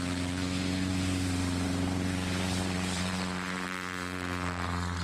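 Piper Super Cub's piston engine and propeller running loud and steady.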